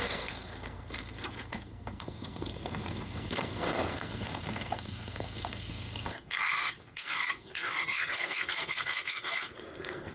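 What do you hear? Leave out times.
Coal forge crackling with scrapes of steel in the coals.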